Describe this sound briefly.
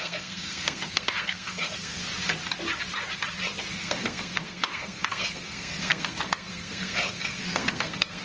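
Sliced vegetables stir-frying in a hot wok, sizzling steadily while a metal ladle stirs and scrapes them, with frequent clicks against the pan. A steady low hum runs underneath.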